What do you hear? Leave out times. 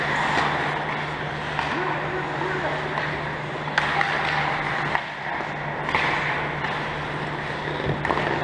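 Ice hockey play in a rink: skates scraping the ice and scattered sharp clacks of sticks and puck, with indistinct voices over a steady low hum.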